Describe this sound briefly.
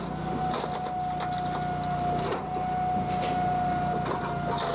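Japa 365 firewood processor running on its Honda iGX700 V-twin engine, with a steady high whine over the engine hum.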